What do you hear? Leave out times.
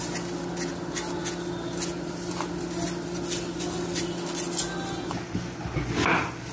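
Kitchen knife working raw potatoes over a wooden cutting board: faint scraping and small clicks as they are peeled.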